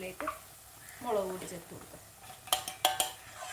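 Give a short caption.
A steel spoon stirring and scraping sautéing shallots, ginger, garlic and curry leaves in hot oil in a black cooking pot, with a light sizzle.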